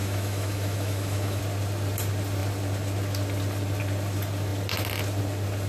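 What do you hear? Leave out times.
A tube of tomato puree being opened and squeezed into a pan.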